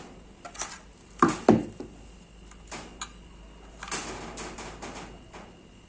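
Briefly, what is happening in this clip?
Clicks and snaps of metal and plastic parts as a Marksman dart and BB pistol is reassembled by hand.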